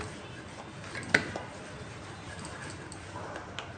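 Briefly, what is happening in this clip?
Hands kneading wheat-flour dough in a stainless steel bowl: soft pressing and rubbing.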